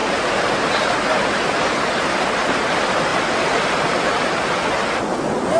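Steady rush of a fast-flowing river over rapids. About five seconds in, the sound changes abruptly and its higher hiss drops away.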